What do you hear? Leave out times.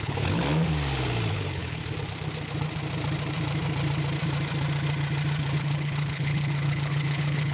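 1928 Henderson Deluxe motorcycle's air-cooled inline four-cylinder engine idling steadily.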